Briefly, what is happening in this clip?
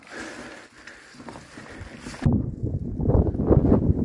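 Wind rushing over the microphone as a mountain bike rides a rough gravel road, mixed with the rumble of its tyres on loose stones.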